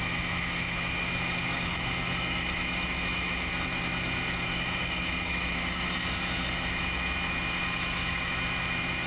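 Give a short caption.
Ultralight aircraft's engine and propeller droning steadily in flight, heard from the open cockpit, the pitch drifting only slightly.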